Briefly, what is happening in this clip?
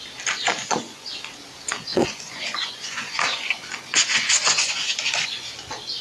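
Sheets of patterned scrapbooking paper and cardstock being handled on a pile: short rustles and slides of paper.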